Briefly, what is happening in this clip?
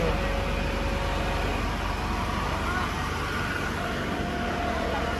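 Fire truck engines running with a steady low drone and a hiss, mixed with the voices of a crowd.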